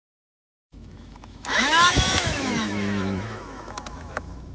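A cordless USB-rechargeable handheld vacuum switched on after about a second of silence: its small motor whines up to speed with a rising pitch, then is switched off and winds down, its pitch falling away over a second or two.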